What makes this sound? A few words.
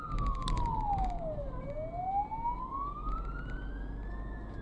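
ambulance siren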